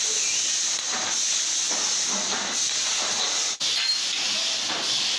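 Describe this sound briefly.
Factory floor noise: a steady hiss of running machinery with scattered metal clanks and knocks.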